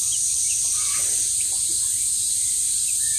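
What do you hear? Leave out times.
Cicadas giving a steady high-pitched drone, with scattered short peeps from chicks foraging in the grass.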